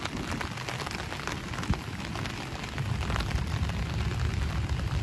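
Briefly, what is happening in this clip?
Steady rain falling, with dense small drop impacts over a low, wavering rumble.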